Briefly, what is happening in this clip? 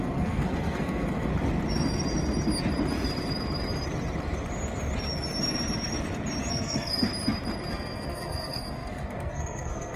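Ontario Southland Railway diesel locomotives, a hood unit and an F-unit cab locomotive, running past at low speed: a steady engine drone over rumbling wheels on the rails.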